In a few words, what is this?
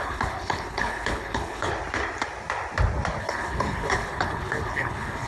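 hand tapping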